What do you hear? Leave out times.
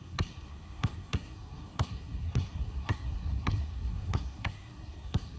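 Basketball dribbled on an outdoor concrete court.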